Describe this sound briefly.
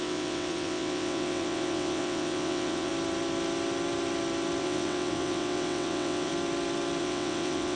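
DJI Phantom 2 quadcopter's brushless motors and propellers droning steadily close to the onboard camera.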